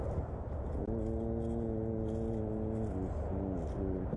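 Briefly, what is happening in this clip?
Boat running on the water, with a heavy low rumble of engine, wind and hull throughout.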